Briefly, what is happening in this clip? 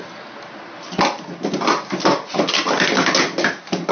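Plastic sport-stacking cups clacking against each other and the table as they are stacked up and down.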